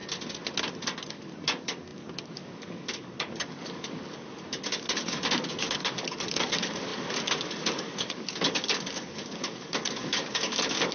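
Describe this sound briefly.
Dime-size hail and rain pelting a Nissan truck's body and windshield, heard from inside the cab: a dense patter of sharp snaps over a steady hiss of rain.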